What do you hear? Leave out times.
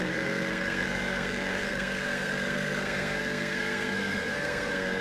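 Kawasaki Z800's inline-four engine running at highway cruising speed, heard from a camera mounted on the bike. Its pitch holds fairly steady.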